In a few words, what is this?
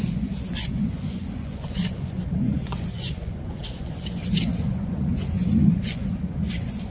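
scraping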